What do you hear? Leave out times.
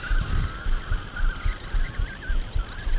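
Emperor penguin colony calling: a dense, continuous chorus of many overlapping trumpeting calls, with low rumbling thuds underneath.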